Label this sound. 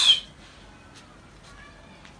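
whistle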